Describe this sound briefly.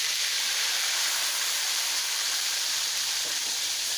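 Mamsa (trevally) fish pieces sizzling as they deep-fry in hot oil in a steel wok.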